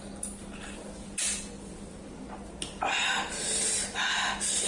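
A few sharp mouth clicks while eating, then from about three seconds in a run of loud, hissing breaths sucked in and blown out through the mouth: the eater's reaction to the heat of very hot chilli.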